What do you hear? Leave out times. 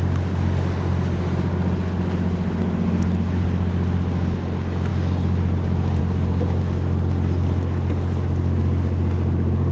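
Motorboat engine running steadily under way, with a low, even hum.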